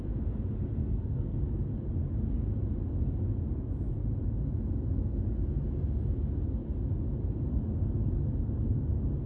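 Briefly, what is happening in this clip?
A car driving on the road, heard from inside: a steady low rumble of road and engine noise.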